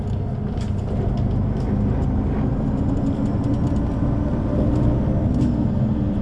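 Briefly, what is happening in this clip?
2003 Neoplan N 4416 city bus under way: the engine runs steadily and the ZF gearbox whines, its pitch slowly rising and falling as the bus changes speed.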